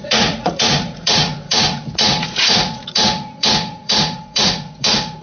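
Hammer striking the steel steering knuckle of a Mk3 Volkswagen Jetta in quick, steady blows, a little over two a second, each with a short metallic ring. The blows are driving the outer tie rod end's tapered stud out of the knuckle.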